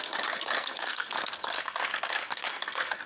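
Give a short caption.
A group of a few dozen people applauding, many hands clapping at once in a dense, continuous stream of claps.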